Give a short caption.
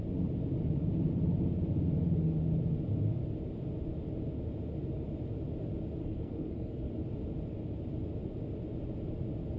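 Inside the cabin of a Boeing 747-400 taxiing, the General Electric CF6 turbofans at taxi thrust and the rolling gear make a steady low rumble.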